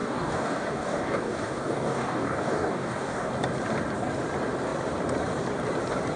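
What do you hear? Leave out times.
Wheels of a 1-inch-scale ride-on miniature railway car rolling along the track: a steady rumbling noise with light clicks.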